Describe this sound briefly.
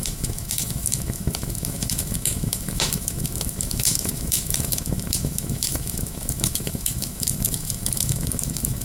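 Wood fire of split logs burning in a fireplace: a steady low rumble of flames with irregular sharp crackles and pops throughout.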